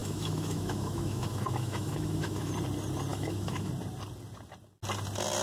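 A bite taken into a beef burger and the mouthful chewed, faint, with a few soft mouth clicks over a low steady hum. The sound cuts out for a moment near the end.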